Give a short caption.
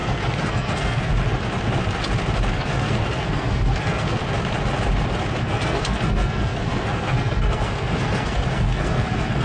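Heavy rain beating on a car's roof and windshield, heard from inside the car.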